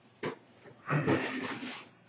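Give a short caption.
A two-part Ultracal gypsum-cement mold knocking and scraping against a tabletop as it is handled and turned over.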